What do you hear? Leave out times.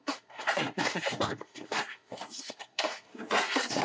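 Cardboard trading-card box being torn open and its foil-wrapped card packs pulled out and stacked, with irregular crinkling, rustling and tearing of the packaging.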